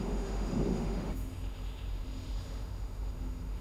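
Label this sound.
creek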